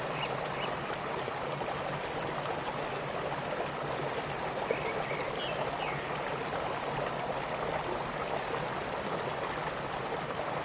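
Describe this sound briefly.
Waterfall and river water rushing steadily over rocks.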